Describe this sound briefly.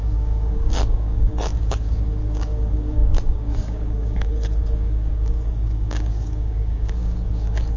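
Feathers being plucked by hand from a dead dove (huilota).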